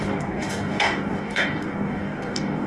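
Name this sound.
eating and handling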